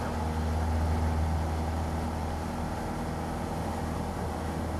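Single-engine light aircraft's piston engine and propeller at takeoff power during the takeoff roll and lift-off, a steady low drone heard inside the cockpit.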